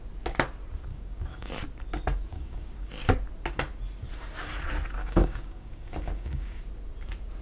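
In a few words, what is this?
playing cards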